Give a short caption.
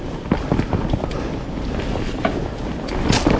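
Mountain bike riding over a dirt trail: tyres rolling and crunching, with frequent sharp rattles and knocks from the bike and a low wind rumble on the microphone.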